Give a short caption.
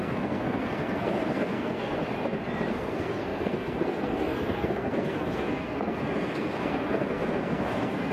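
A Union Pacific freight train's cars rolling past, their wheels running loudly and steadily on the rails.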